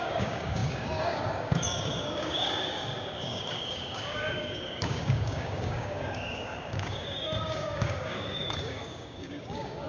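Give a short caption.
Indoor volleyball play on a hardwood gym court: many short, high-pitched squeaks of sneakers on the floor, sharp slaps of the ball being hit and bouncing, and players' voices calling out.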